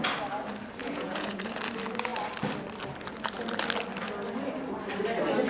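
Indistinct chatter of several people in a large room, with scattered clicks and rustles of paper and craft tools being handled.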